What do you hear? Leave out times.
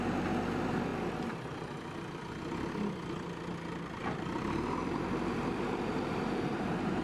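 JCB 3DX backhoe loader's four-cylinder diesel engine running under load as the front bucket pushes and levels soil. The note is steady but changes abruptly in pitch and loudness a few times.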